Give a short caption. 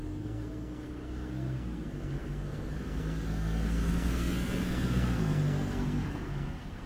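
Motor vehicles passing along a street, engines and tyres swelling up and fading away.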